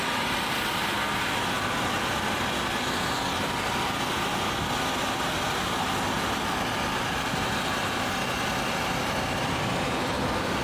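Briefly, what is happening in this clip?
Steady background drone of vehicle engines running, with a faint hum and no single event standing out.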